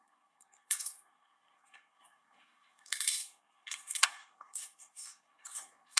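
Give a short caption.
Silver Bengal kitten crunching and chewing hard dried cod: an irregular run of crisp crunches, coming in bursts.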